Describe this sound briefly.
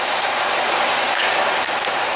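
A few light, scattered clicks and taps as small steel ball bearings and an Allen key are handled and set down on a paper towel, over a steady faint hiss.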